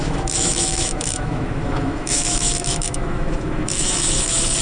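Conventional fishing reel being cranked against a fighting striped bass, its gears whirring and ratcheting in three spells with short pauses between, the rhythm of pumping the rod and reeling down.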